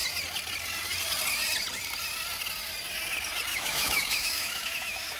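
Megalodon Storm RC stunt car's electric drive motors whining as its tyres spin among dry leaves, the high whine wavering in pitch over a steady rush of noise.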